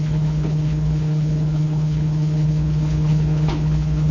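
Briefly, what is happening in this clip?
A steady low electrical hum fills the room with no speech.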